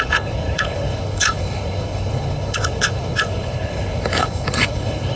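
Scattered light metallic clicks and ticks, about eight in all, from a metal pick working in the sprocket and clutch area of an Echo 7310 chainsaw, prying out wood chips gummed up in there.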